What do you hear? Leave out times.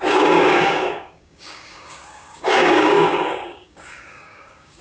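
Lung-powered inflation of a clear 24-inch Belbal latex balloon.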